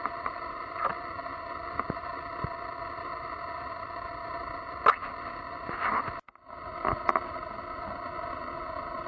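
A thin stream of tap water running from a faucet into a bathroom sink, with scattered splashes and light taps as a cat paws at the stream; the sharpest tap comes about halfway through. The sound drops out for an instant about two-thirds of the way in.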